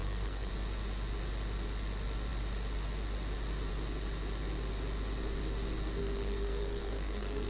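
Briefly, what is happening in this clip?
Steady electrical hum and hiss in a dashcam recording, with a faint vehicle engine drone underneath that slowly rises and falls in pitch.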